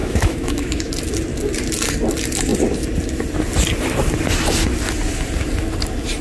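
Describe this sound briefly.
Shih Tzu puppies tussling on a fabric dog bed and mouthing at a hand: scattered small rustles, scuffs and nibbling clicks, over a faint steady hum.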